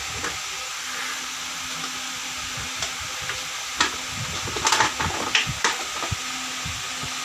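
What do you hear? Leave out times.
Handling noise from taking apart a plastic induction cooktop.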